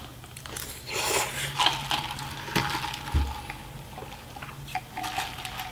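Close-miked eating: a person chewing food, with scattered mouth clicks and a brief noisier stretch about a second in, over a faint steady hum.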